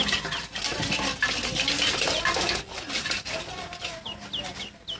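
Ducklings peeping in short, sharp, falling peeps, over a scraping rustle as a plastic toy is pushed across the grain-strewn bottom of a metal basin; the scraping dies away about two and a half seconds in, leaving the peeps.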